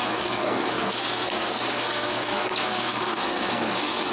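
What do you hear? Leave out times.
Kitchen tap running a steady stream into the sink, with an African grey parrot bathing in the water.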